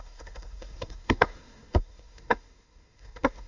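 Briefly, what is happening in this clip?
Computer keyboard keystrokes: slow, uneven typing, about a dozen separate key clicks with pauses between them.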